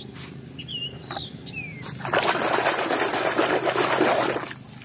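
A hand splashing and sloshing through a tub of soapy water for about two and a half seconds, starting about two seconds in. A few short bird chirps come before it.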